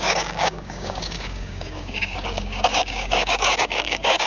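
A blade sawing into the fleshy stem of a banana plant near its base to cut the plant down: repeated rasping strokes, a few a second, easing off about a second in and picking up again later.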